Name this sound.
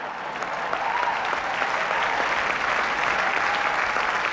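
audience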